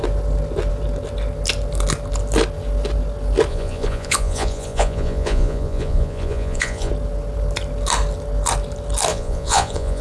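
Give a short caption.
A person biting and chewing crunchy food close to the microphone.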